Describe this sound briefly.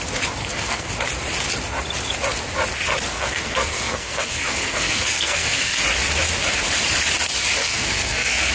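Dogs moving through leafy undergrowth on a woodland path: rustling leaves and twigs and light footfalls.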